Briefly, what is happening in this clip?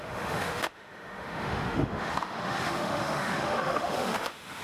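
Skateboard wheels rolling on concrete, the rolling noise building between several sharp clacks of the board, two of them loud.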